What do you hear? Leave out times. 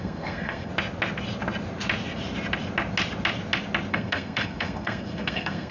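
Chalk writing on a blackboard.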